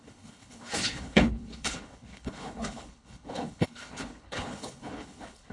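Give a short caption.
A long-handled shovel digging into stony earth: the blade scrapes and knocks against dirt and rocks.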